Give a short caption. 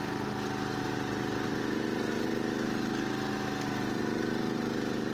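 Single-cylinder Honda GX340 engine of a Bertolini 413S walking tractor running steadily under load, driving a hammer flail mower through dry grass and weeds.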